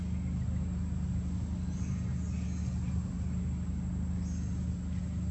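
Steady low mechanical hum with an even hiss above it, unchanging throughout. A few faint, short high chirps come through about one and a half and four and a half seconds in.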